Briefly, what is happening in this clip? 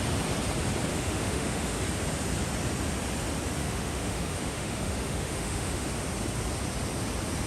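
The Sooke River rushing over boulders through a narrow rock gorge: a steady, loud rush of rapids and whitewater.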